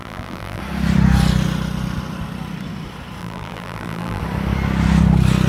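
Motor vehicles passing close by twice, the engine hum swelling and fading about half a second in and again near the end.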